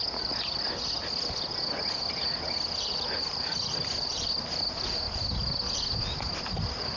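Crickets trilling steadily in a grassy meadow, one unbroken high-pitched note, over a low rumble with a few soft low thumps a little past the middle.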